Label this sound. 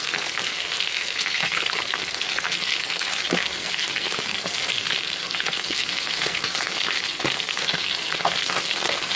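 chopping and frying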